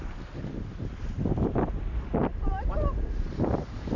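Strong wind buffeting the microphone over the rush of water along a sailboat's hull as it runs downwind in rough sea, with several louder surges of waves washing and splashing. A brief voice sounds about three-quarters of the way through.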